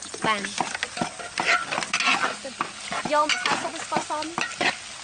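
Noodles and vegetables being stir-fried: a spatula scraping and clicking against the pan over steady sizzling. Short pitched calls or voices sound in the background.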